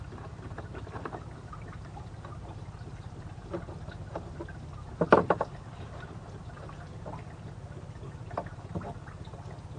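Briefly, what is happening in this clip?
Scattered small clicks and knocks of a screwdriver loosening hose clamps and hands working the plastic engine air intake duct loose, over a steady low rumble.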